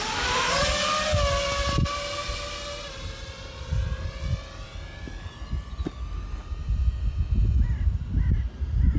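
A small FPV racing quadcopter's motors spool up for takeoff, a whine rising in pitch over the first second. The whine holds, then fades and drops in pitch as the quad flies off. A sharp click comes about two seconds in, and gusty wind rumbles on the microphone in the later seconds.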